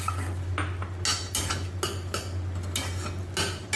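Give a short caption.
A metal slotted spoon stirring beaten egg into a simmering tomato sauté in a stainless steel pot.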